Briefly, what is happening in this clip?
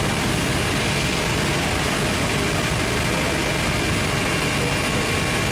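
Helicopter cabin noise in cruising flight: the loud, steady drone of the engine and rotor, with a few faint steady whining tones on top, heard from inside the cabin.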